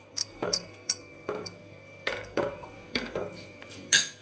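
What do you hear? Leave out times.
Spoon and silicone spatula clinking and knocking against a bowl and a nonstick pan as cornflour slurry is added to simmering soup and stirred. About a dozen irregular sharp clinks.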